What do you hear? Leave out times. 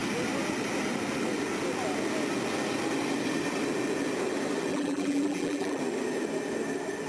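A train of passenger coaches rolling past close by, with the steady noise of wheels on rails.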